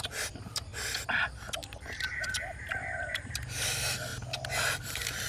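Someone eating cooked crab: short crunching clicks of shell with breathy chewing and mouth sounds.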